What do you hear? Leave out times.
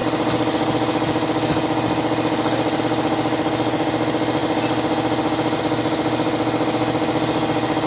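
An engine running steadily at one constant speed, an even hum that does not change, with a few faint clicks over it.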